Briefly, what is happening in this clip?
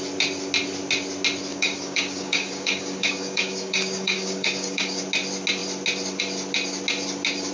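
Bucket milking machine running.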